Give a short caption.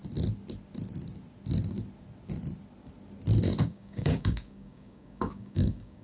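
Irregular scratching, rustling and sharp clicks as a cat bats and grabs at a fountain pen held against a spiral-bound paper notepad, pen and claws knocking on the paper and the pen's metal.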